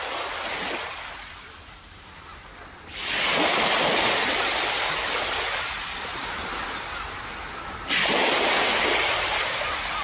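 Ocean waves washing onto a beach, with two louder rushes of breaking surf, one about two and a half seconds in and one about seven and a half seconds in, each dying away slowly.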